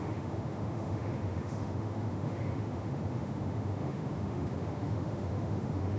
Whiteknights Lake, University of Reading, Reading, UK - Ducks, Swan, Geese and Aeroplane
There is an awful lot going on with the waterfowl of the lake this spring; in this recording you can hear ducks quacking and a very territorial swan grunting and hissing (he is waiting for the eggs of himself and his mate to hatch). Keen little gangs of male ducks can also be heard, their quacks are a bit raspier than the female's... and the huffing, gaspy noise is an Egyptian goose who is guarding two goslings and his female mate. Canada geese can be heard honking in the background. There are aeroplanes above, it is very rare to get any recordings in Reading without them, and a little wind because it was quite a windy day... but I'm hopeful you'll enjoy this sonic glimpse of the lake and its residents, who are all very busy making or waiting for babies. There is also a pheasant that honks part way through the recording, and you can hear the tiny little cheep-cheeps of the goslings, and the snipping sound of their parents' chewing the grass by the lake.
12 April 2017